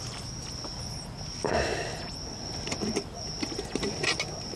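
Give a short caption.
Scattered light clicks, taps and rustles of hands working on an in-ground PAR well light fixture, handling its cap, lamp housing and wiring, over a steady high-pitched drone.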